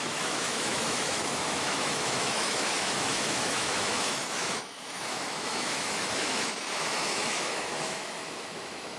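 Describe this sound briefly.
JR Freight EF65 electric locomotive and its long train of container wagons passing through a station: the rumble builds as the locomotive approaches.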